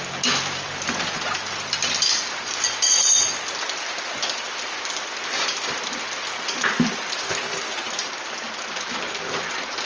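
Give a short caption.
Steel tire irons clinking and scraping against a dirt bike's spoked rim as the tire is levered off and the inner tube pulled out: scattered sharp clicks and knocks.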